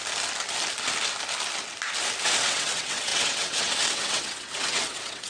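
Plastic poly mailer bag crinkling and rustling as it is torn open and a wicker tray is pulled out of it, with a sharp click about one and a half seconds in.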